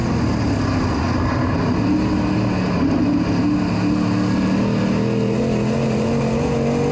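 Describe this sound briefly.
A dirt track race car's GM 602 crate small-block V8, heard from inside the cockpit at racing speed.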